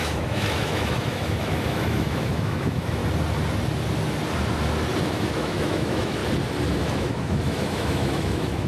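Wind buffeting the microphone over the steady engine and tyre noise of an open-top 4x4 driving along a road.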